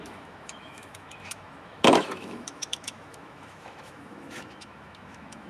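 Hand tools and bolts clinking while the cover under a mower deck is bolted back on. One loud knock comes about two seconds in, followed by a quick run of sharp metallic clicks and a few more scattered clicks later.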